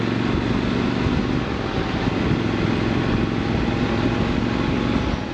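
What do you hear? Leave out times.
Triumph Scrambler 1200 XC's parallel-twin engine idling steadily at a standstill.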